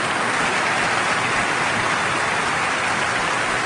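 A large audience applauding, a steady even clapping.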